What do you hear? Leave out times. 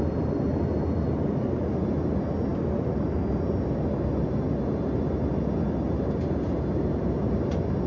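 Steady cabin drone of an Embraer ERJ-145 regional jet: the rumble of its two rear-mounted Rolls-Royce AE 3007 turbofans and the airflow, with a faint high whine above it.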